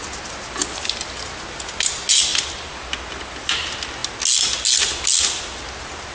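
Small hand ratchet clicking in several short bursts of back-strokes while driving a T30 Torx screw back in.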